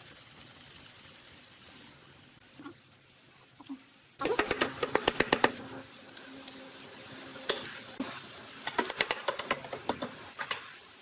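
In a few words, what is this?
chisel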